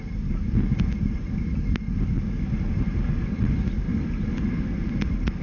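Steady low rumble of wind buffeting an outdoor microphone, with a few faint sharp clicks. The sound cuts in a moment after the start, following a brief dropout.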